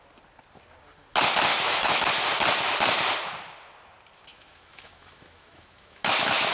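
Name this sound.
gunshot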